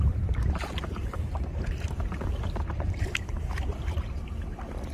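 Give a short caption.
Double-bladed kayak paddles dipping into lake water from an inflatable kayak.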